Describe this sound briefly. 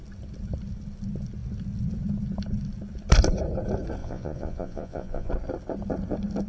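Underwater sound picked up through a camera housing during a spearfishing dive.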